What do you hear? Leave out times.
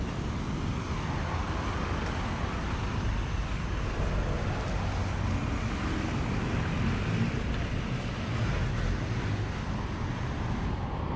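Road traffic on a multi-lane avenue.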